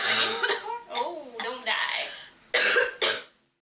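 Short bits of a woman's voice, then two quick coughs close together; the sound then cuts off abruptly.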